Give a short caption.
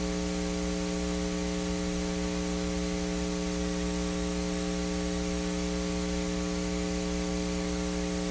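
Steady electrical mains hum and buzz, a stack of unchanging overtones over a constant hiss, with no voices coming through.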